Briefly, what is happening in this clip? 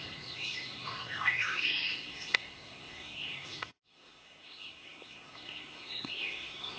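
Dawn chorus of several songbirds singing over one another, with many short overlapping phrases.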